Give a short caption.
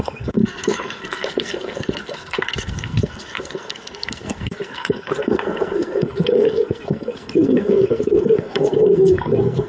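Underwater camera audio: muffled gurgling and sloshing of water in irregular bursts, with scattered sharp clicks.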